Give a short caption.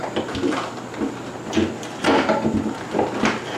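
Irregular clicks, taps and scrapes on a window pane and its frame as the glass is pushed and worked loose from its hardened glazing putty.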